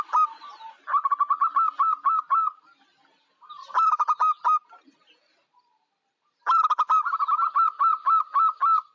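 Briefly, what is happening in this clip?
Zebra dove (perkutut) cooing.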